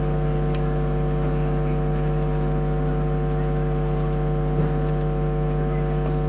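Steady electrical mains hum and buzz: a constant low drone with a stack of even overtones, unchanging throughout, with a few faint clicks.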